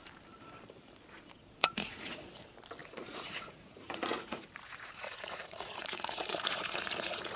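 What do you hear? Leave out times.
Hot water pouring and dripping off boiled noodles as a wire-mesh strainer lifts them from a wok and tips them onto a steel tray.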